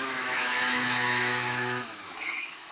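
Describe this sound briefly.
Motorbike engine accelerating.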